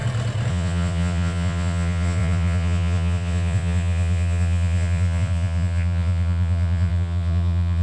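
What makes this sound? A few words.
motorcycle engine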